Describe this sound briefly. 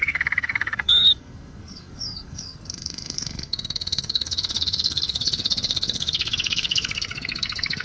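Domestic canary singing.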